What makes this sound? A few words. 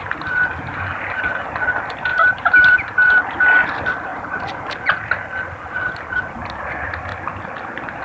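pigeon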